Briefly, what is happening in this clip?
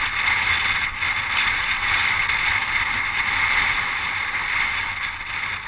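Steady rush of wind on the microphone of a camera riding with a road bike at racing speed, mixed with road noise.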